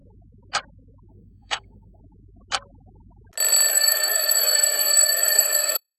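Alarm clock ticking four times, about once a second, then breaking into a loud steady ring for about two and a half seconds that cuts off suddenly.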